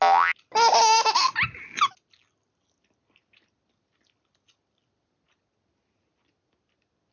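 Excited wordless vocalising by a woman: a quick run of short pitched yelps, then a longer wavering squeal ending about two seconds in, followed by near silence.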